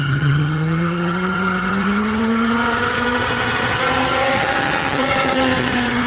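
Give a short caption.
Motorcycle engine heard from the bike itself on a racetrack.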